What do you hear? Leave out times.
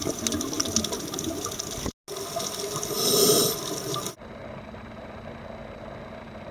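Scuba breathing heard underwater.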